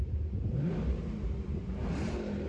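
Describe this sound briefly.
2013 Camaro's 6.2 L LS3 V8 idling steadily.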